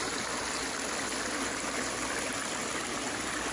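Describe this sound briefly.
Small artificial waterfall splashing into a rock pool.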